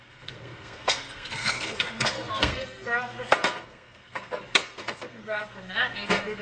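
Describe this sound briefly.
Hand-held crank can opener clamped onto a tin can and worked, giving irregular sharp metallic clicks and clinks.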